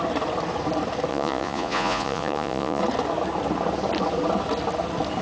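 Water sloshing and splashing against a small boat, over a steady low rumble.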